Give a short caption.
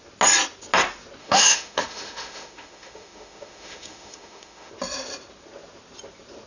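Kitchen prep sounds: a fork clicking against a glass jar as sun-dried tomatoes are lifted out.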